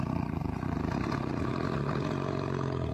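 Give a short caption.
Tiger roaring and growling again and again, long rough calls with short breaks between them.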